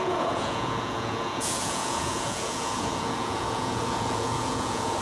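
Osaka Metro 22 series subway train moving along the platform of an underground station, a steady rumble with a few faint steady tones. A high hiss comes in sharply about one and a half seconds in and holds.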